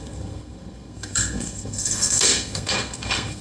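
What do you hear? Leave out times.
Scattered clicks and light metallic clatter as a laptop motherboard, its heatsink and CMOS coin-cell battery are handled on a wooden table.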